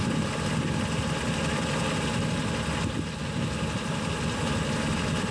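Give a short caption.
Mildly built Chevrolet 283 small-block V8 idling steadily.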